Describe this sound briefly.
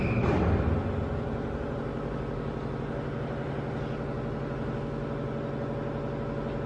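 Machine-shop machinery.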